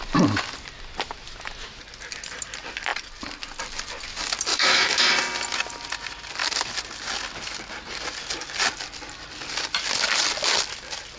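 Clear plastic bag of loose metal bolts and nuts crinkling and clinking as it is handled and pulled open, in irregular rustles with sharp clinks.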